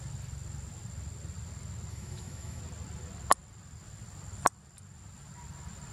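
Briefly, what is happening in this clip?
Forest ambience.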